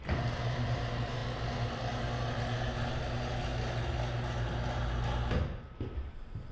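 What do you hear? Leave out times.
Electric lift motor of a Hill chiropractic table running as the table is lowered.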